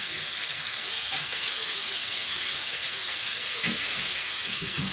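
Chicken pieces frying in hot oil in a stainless steel pan, a steady sizzle as they are turned with a fork. There is one light click about four seconds in.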